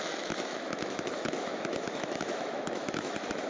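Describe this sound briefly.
Aerial firework shells bursting in a dense, continuous barrage of bangs and crackling.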